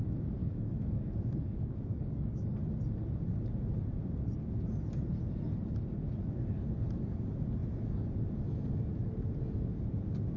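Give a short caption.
Steady low rumble of an Airbus A330-300's engines and airflow, heard inside the passenger cabin on approach.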